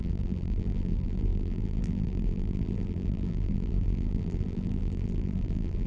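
Cabin noise of an Airbus A320neo taxiing: a steady low rumble from the engines and the wheels rolling on the taxiway, with a faint steady hum.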